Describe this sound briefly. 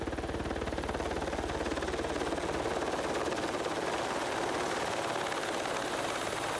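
Large helicopter flying in low and coming toward a hover, its rotor blades chopping rapidly and steadily, growing a little louder as it nears.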